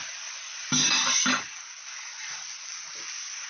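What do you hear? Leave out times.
Chicken mince and mixed peppers sizzling in a non-stick frying pan.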